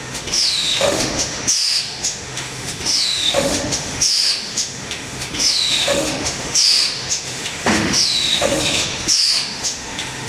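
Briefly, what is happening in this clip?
A paper tray forming machine running through its cycle.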